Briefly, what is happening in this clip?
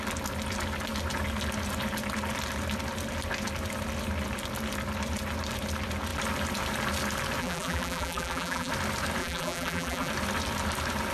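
Spicy Korean braised chicken stew boiling hard in a stainless steel pan, a dense bubbling and popping.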